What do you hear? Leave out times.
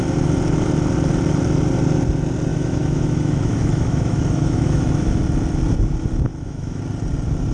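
Yamaha XT250's air-cooled single-cylinder four-stroke engine running steadily under way on a dirt trail.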